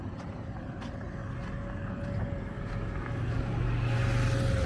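A motor vehicle approaching, its engine hum and road noise growing louder over the last two seconds.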